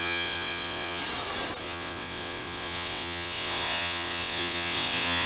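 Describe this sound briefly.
Container freight train rolling past, its wagon wheels squealing against the rails in several high, shifting tones over the rumble of the passing wagons.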